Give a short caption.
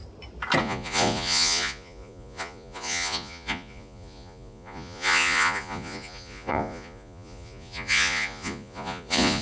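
Torque wrench ratcheting in short bursts as the hitch base's set screws are tightened to 85 ft-lb, with several sharp clicks.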